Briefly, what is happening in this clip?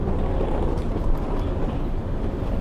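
Outdoor street ambience heard while walking: a steady low rumble of background noise.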